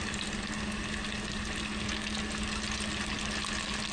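Battered catfish fillets deep-frying in hot oil in an electric deep fryer: a steady bubbling crackle, under a steady low hum, growing a little louder near the end.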